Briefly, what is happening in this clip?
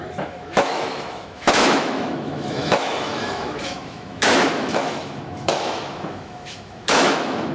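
AK-pattern semi-automatic rifle fired slow and aimed from a bench rest.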